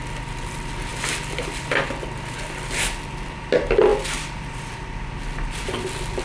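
Clear plastic packaging wrap crinkling and rustling in short bursts as it is pulled off by hand, with a light knock of a handled part about four seconds in.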